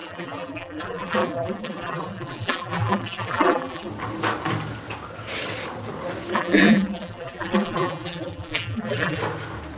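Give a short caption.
Fingers mixing rice and curry on a steel plate: scattered soft scrapes and light clinks of the plate.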